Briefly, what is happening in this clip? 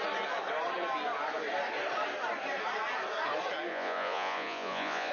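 Many people talking at once in a large room: a steady hubbub of overlapping conversation with no single voice standing out.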